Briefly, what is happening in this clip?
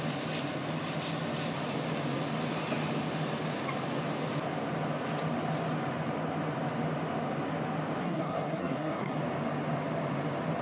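Vegetables sizzling in a stainless-steel wok as they are stir-fried, over a steady low hum.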